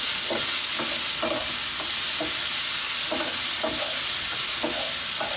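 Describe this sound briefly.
Sliced mushrooms sizzling in a frying pan on the stove.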